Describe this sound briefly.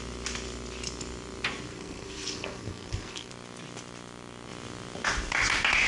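A hushed pause with a few faint ticks.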